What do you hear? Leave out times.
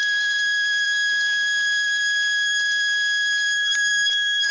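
Pneumatic die grinder with a red abrasive wizard wheel giving a steady high whine as it cleans old head-gasket material off an engine block's deck.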